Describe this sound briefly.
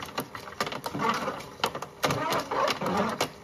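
Modified toy washing machine tumbling a toy turtle in soapy water: the small drum motor runs, water sloshes, and the toy knocks against the drum in many irregular clicks.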